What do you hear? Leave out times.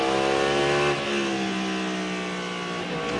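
Cadillac V-Series.R's 5.5-litre V8 at racing speed, heard from the cockpit: the pitch climbs in repeated sweeps, each broken by a quick upshift, and falls back a few times as the car slows for corners before climbing again.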